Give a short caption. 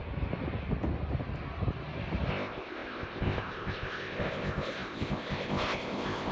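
Jet engine noise from Blue Impulse Kawasaki T-4 jet trainers flying overhead in a four-ship formation.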